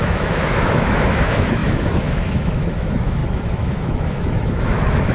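Ocean surf breaking and washing over the shore, with wind buffeting the microphone. The hiss of the surf eases about halfway through and swells again near the end.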